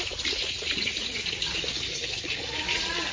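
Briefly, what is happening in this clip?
Water running steadily and splashing onto wet, muddy ground.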